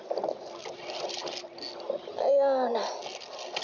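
Rustling handling noise with water sounds and a faint steady hum, broken by one excited shout falling in pitch about two and a half seconds in, while a fish is being fought on rod and line.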